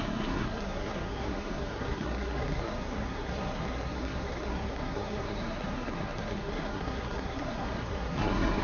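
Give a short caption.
Steady electrical hum with a hiss underneath.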